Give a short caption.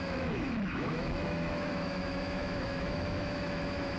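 Quadcopter's electric motors and propellers running, heard loud and close from the drone's own camera: a steady high-pitched whine over a rushing hiss.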